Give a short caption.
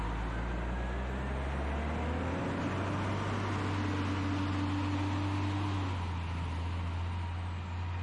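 A heavy motor vehicle's engine accelerating close by.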